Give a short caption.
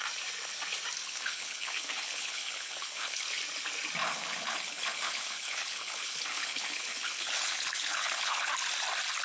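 Water from a garden hose pouring steadily into an enamel basin of quinces, splashing on the fruit.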